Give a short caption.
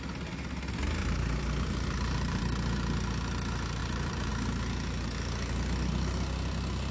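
Boat's exposed inboard engine running under way.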